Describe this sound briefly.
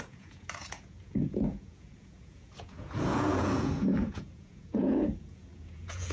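Paper and stationery handled on a desk.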